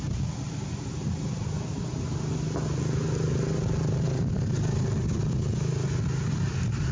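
A motor vehicle engine running steadily, a low hum that grows louder about two and a half seconds in.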